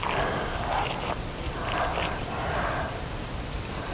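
Gloved hands squeezing and kneading a raw ground beef, rice and cheese mixture in a glass bowl: faint, irregular squishing.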